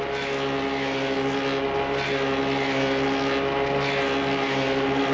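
Clog-making copying lathe running: a steady machine drone at one fixed pitch, getting slowly a little louder.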